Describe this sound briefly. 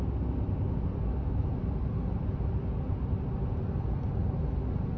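Steady engine and road noise of a moving vehicle heard from inside the cabin, a continuous low rumble with no distinct events.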